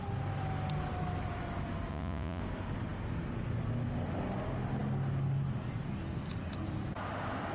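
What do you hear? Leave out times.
Fire engine siren falling slowly in pitch.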